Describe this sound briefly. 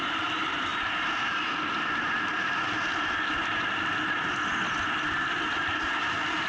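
Steady rush of skiing downhill: wind over the microphone mixed with skis sliding on packed snow, a constant noise with a few steady tones running through it.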